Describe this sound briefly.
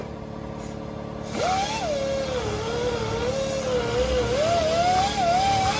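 Handheld rotary tool with a wide-tooth burr bit grinding a V-groove along a crack in the molded plastic of a 1968 Pontiac Firebird steering wheel. Its motor whine wavers in pitch as the bit bites.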